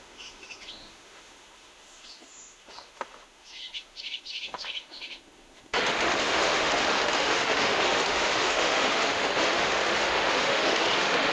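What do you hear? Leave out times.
Birds chirping and calling in short scattered phrases over a faint steady background hiss, with a quick run of rapid notes shortly before the change.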